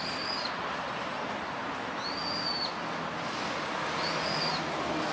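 A bird calling: a short, high, arched whistled note repeated about every two seconds, over a steady hiss.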